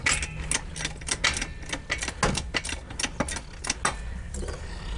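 Irregular light clicks and metallic taps, a few a second, with two louder knocks about two and a half and four seconds in: small metal parts being handled at a floor jack under a car.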